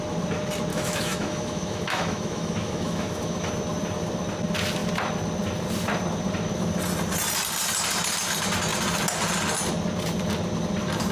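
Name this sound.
stand mixer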